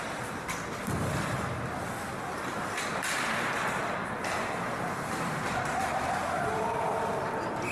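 Ice hockey play in a rink: steady skating and crowd noise, a sharp crack about two and a half seconds in as the puck or a stick hits the boards, and spectators shouting. A short referee's whistle blast near the end stops play as the goalie covers the puck.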